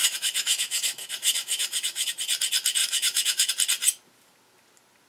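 Flat steel file rasping back and forth in quick, short strokes across the back of a pen-turning barrel trimmer's cutter teeth, sharpening the dull edges. The filing stops about four seconds in.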